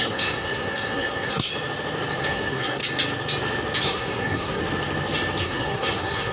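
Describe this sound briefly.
Light metal taps on a motorcycle wheel rim, coming in irregular clusters of quick strikes, as the dent is worked out of the rim by hand. A steady engine-like hum runs underneath.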